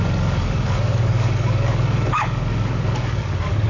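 Vehicle engine running steadily, with one short, sharp dog yip about halfway through.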